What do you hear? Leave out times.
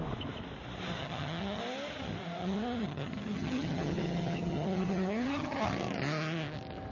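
Rally car's turbocharged four-cylinder engine revving hard, its pitch climbing and dropping again and again with gear changes, over gravel and tyre noise.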